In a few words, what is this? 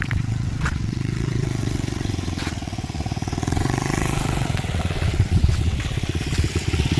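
motorcycle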